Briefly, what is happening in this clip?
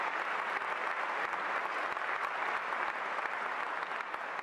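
Audience applause.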